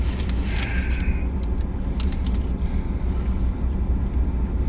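Low steady rumble inside a car cabin, with light rustling and small clicks from a sandwich and its wrappers being handled.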